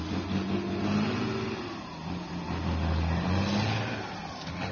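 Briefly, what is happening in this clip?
Diesel engine of a Western Star dump truck pulling under load as the truck drives off, its note rising and falling in two long swells.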